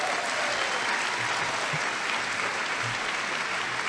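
Audience applauding: a steady, even wash of clapping from a large crowd.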